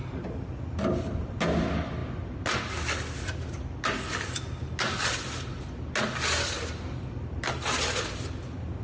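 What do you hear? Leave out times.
Baker working at a deck oven.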